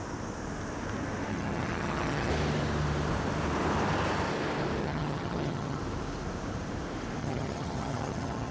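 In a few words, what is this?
wind noise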